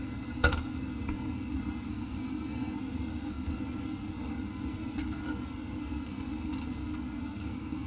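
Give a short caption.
Wooden spatula and chopsticks knocking now and then against a stainless steel wok while noodles are stir-fried, over a steady low rumble. A few sharp knocks stand out.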